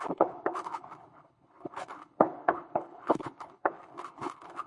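Chalk writing on a blackboard: irregular sharp taps as the chalk strikes the board, with faint scratching strokes between them.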